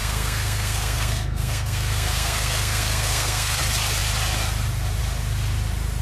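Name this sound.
sprayer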